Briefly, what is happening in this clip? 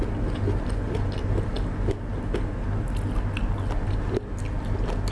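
Close-miked eating sounds: a person chewing and biting food with many small wet clicks and crackles, over a low steady hum.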